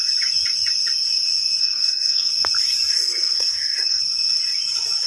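Insects trilling in a steady, high-pitched drone, with a single sharp click about two and a half seconds in.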